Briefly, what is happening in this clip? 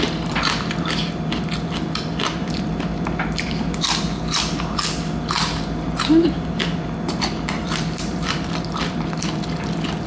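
Close-miked eating: chewing with repeated crisp crunches and wet mouth clicks and smacks, irregular throughout, as rice noodles, raw greens and crisp pork rinds are eaten.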